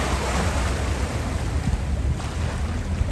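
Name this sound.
ocean waves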